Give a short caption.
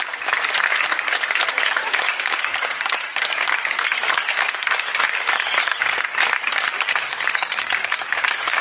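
Theatre audience applauding steadily at the curtain call, a dense crowd of hand claps.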